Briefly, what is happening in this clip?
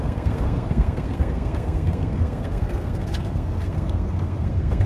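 Wind buffeting the camera microphone: a steady low rumble with a faint hiss over it.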